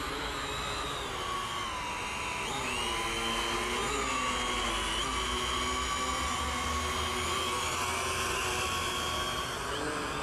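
Quadcopter drone's electric motors and propellers whining in flight, the pitch wavering up and down as the throttle changes. It grows louder in the middle.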